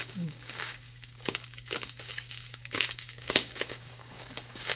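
Plastic bubble wrap crinkling and crackling as it is handled and pulled off a boxed knife, with a few sharper crackles at irregular moments. A steady low hum sits underneath.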